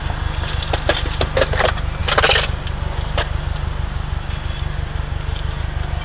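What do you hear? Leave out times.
Subaru WRX STI's turbocharged flat-four idling with a steady low rumble.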